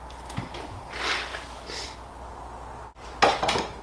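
A sheet-metal strip being bent to a right angle in a bench vise: soft scraping and rubbing of metal, then a quick cluster of sharp metallic knocks about three and a half seconds in.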